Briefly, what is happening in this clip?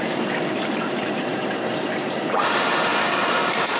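Liquid bubbling and trickling in the open chemical tanks of a dip-and-dunk film processor.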